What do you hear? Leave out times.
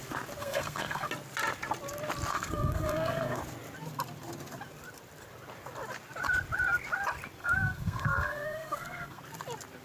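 Chickens clucking.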